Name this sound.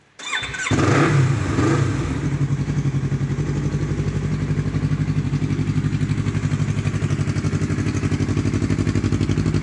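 motorcycle exhaust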